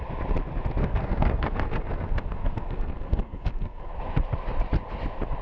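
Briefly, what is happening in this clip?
Train running steadily at speed, heard from inside the carriage: a constant rumble of wheels on the rails, full of quick irregular clicks and rattles.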